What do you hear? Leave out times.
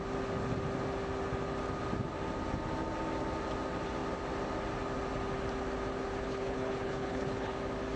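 River pushboat's diesel engine droning steadily over loud, even background noise, with a hum that shifts slightly in pitch a few times.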